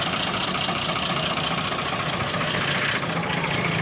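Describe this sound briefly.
1983 Ford 4610 tractor's three-cylinder diesel engine idling steadily.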